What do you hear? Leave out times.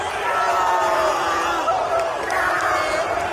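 Stadium crowd of football fans cheering, many voices at once, with a man shouting close to the microphone.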